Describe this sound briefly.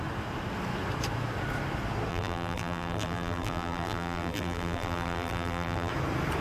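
Street traffic ambience.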